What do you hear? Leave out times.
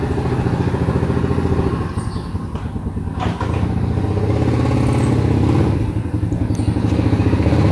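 An engine running steadily.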